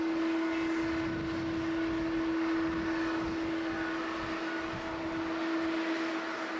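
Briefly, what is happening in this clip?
Jet airliner engines running at taxi idle: a steady whine with higher overtones, over an irregular low rumble.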